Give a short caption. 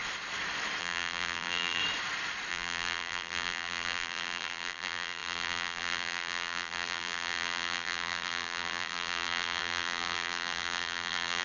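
Yarn reeling machine running steadily, its belts, pulleys and spinning reel making a continuous mechanical whir.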